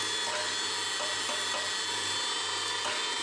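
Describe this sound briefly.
Electric meat grinder running steadily, forcing chicken through its coarse plate, with a few faint clicks along the way.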